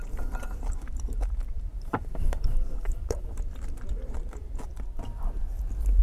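Close-miked chewing of a soft minced-meat mapo dish eaten from a wooden spoon: wet mouth sounds with irregular sharp little clicks, the loudest of them between about two and three seconds in.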